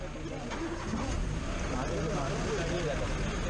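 Open safari jeep engine idling with a steady low hum, under quiet voices of people talking.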